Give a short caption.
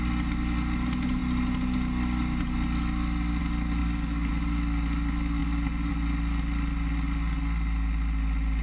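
A model plane's DLE 30 single-cylinder two-stroke gasoline engine running steadily over a low rushing noise.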